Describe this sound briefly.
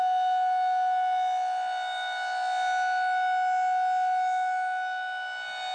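Federal Signal 2001-SRNB rotating electromechanical siren winding up from a stop to a steady high tone, its loudness swelling and fading as the horn rotates.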